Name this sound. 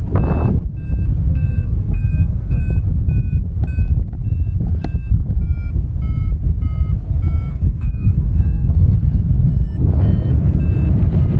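variometer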